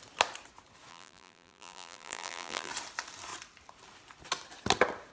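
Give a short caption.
Plastic packaging being crinkled and pulled off a parcel by hand.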